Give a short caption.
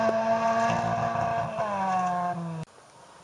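Rally car engines at racing revs on a gravel stage, one car after another. Each engine note rises, drops sharply at gear changes and swells as the car comes closer.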